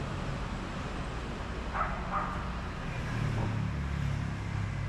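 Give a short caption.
City street ambience.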